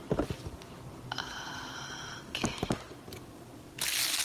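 A few light knocks, a short high squeak, then two sharp knocks. About three and a half seconds in comes loud crinkling of the plastic bag around the steamer's water tank as it is handled.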